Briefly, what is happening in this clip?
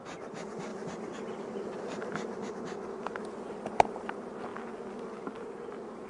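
Honeybee colony humming steadily in an opened Langstroth hive, its brood box uncovered.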